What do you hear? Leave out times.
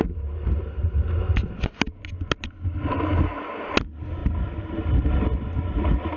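Hard wheels rolling over plywood skate-park ramps, heard from a helmet-mounted camera: a low rumble that swells and breaks off as the rider moves through the ramps, with sharp knocks and clacks from the wheels hitting ramp edges and landing.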